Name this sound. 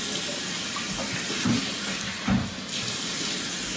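faucet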